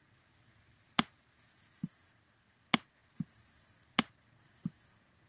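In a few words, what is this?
computer mouse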